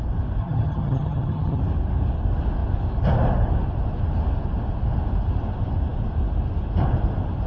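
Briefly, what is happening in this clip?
Steady low vehicle rumble with a few sharp knocks at irregular spacing.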